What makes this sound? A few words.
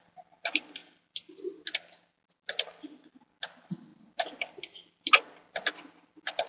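computer mouse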